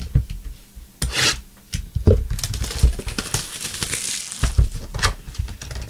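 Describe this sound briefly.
Plastic shrink-wrap being torn and crinkled off a sealed trading-card hobby box, with knocks and rustles as the box is opened and foil packs are handled.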